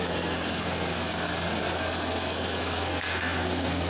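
A steady low hum under an even background noise, broken by two short sharp clicks a little past three seconds in.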